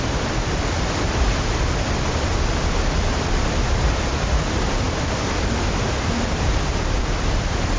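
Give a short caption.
Heavy water of Iguazu Falls pouring down in a steady, loud rush of white noise with a strong deep rumble underneath.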